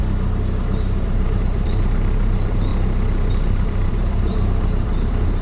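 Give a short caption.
Narrowboat's diesel engine running steadily at cruising speed.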